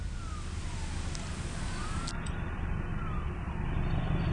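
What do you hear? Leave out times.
Wind rumbling on the microphone.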